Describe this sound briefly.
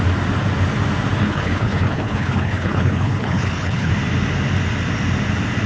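Steady low rumble of city street traffic, with no distinct events.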